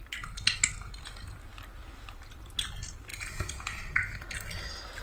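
A person chewing and crunching food at close range: short clusters of small crisp clicks and crackles, about half a second in and again around three and four seconds.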